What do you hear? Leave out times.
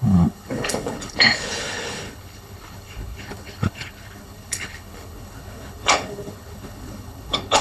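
Metal parts of a worm shaft assembly handled by hand: a few sharp clinks and knocks.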